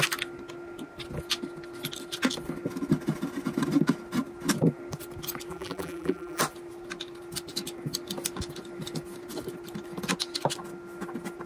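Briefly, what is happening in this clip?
A hex key working small machine screws out of the plastic casing of a key cutting machine: scattered light clicks, ticks and scrapes of the metal key and loose screws.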